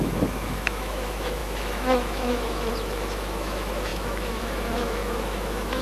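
Honeybees buzzing at an open hive, a steady hum whose pitch wavers slightly, with one sharp click about half a second in.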